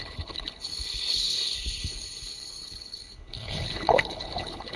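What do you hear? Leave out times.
A scuba diver breathing through a regulator underwater.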